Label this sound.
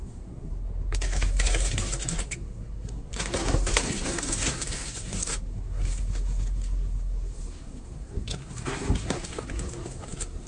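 truck engine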